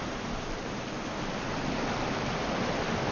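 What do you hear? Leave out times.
River water pouring over a small log weir, a steady, even rush of water.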